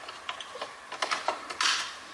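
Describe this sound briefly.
Ink cartridges being handled and pressed into the print-head carriage of a Canon Pixma TR150 portable printer: a series of sharp plastic clicks and snaps as they are seated, with softer handling noise between.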